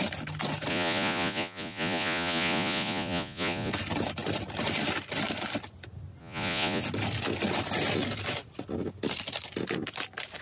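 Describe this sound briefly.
Clear plastic packaging bags crinkling and rustling as small items are handled and unwrapped, in several long bouts.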